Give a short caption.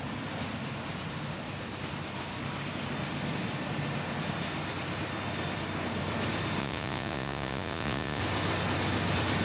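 Freight train of covered hopper cars rolling past, its wheels clattering steadily over the rails.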